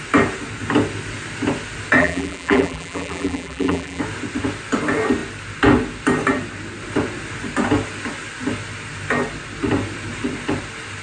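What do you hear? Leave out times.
Chopped onions frying in oil with a steady sizzle while a steel spoon stirs them in the pan. The spoon scrapes and clinks against the pan irregularly, with a few louder knocks.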